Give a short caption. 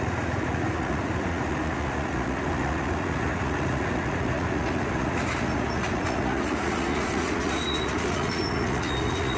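Crawler crane's diesel engine running steadily.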